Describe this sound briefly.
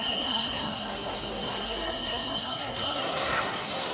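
V-blender powder mixer running.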